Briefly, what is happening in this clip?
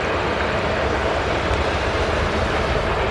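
SOO Line diesel locomotives hauling a freight train, their engines droning steadily over the continuous rumble of the train.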